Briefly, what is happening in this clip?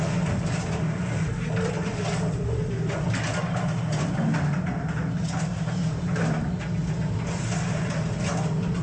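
Fishing boat's machinery running with a steady low drone, with scattered knocks and clatter from work on the steel deck.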